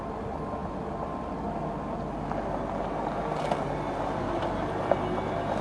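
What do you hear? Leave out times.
Komatsu WA80 compact wheel loader's diesel engine running as the machine drives across the yard.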